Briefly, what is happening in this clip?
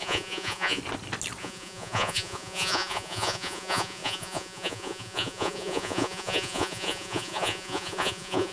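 Close-miked chewing of a mouthful of stir-fried instant ramen noodles: irregular wet clicks, smacks and light crunches, a few of them louder.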